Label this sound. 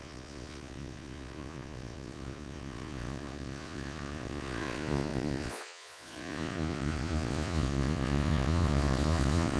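train horn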